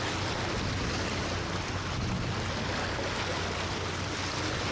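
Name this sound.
wind and water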